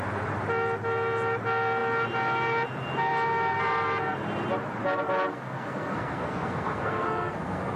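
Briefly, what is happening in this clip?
Road traffic at an intersection: car engines and tyres running steadily.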